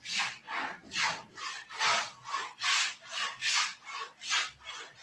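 Rhythmic rubbing strokes, about two to three a second, each a short hiss, keeping an even pace and stopping suddenly near the end.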